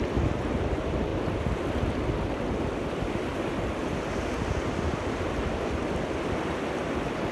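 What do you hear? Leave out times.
Small sea waves washing steadily onto the shore, with wind rumbling on the microphone.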